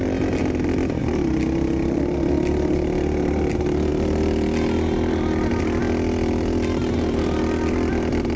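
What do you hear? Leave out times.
Dirt bike engine running steadily under throttle.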